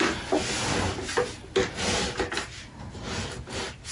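Plastic and metal-tube parts of a Graco Everyway Soother baby swing being handled and fitted together: a scattered series of light clicks and knocks, the sharpest just after the start.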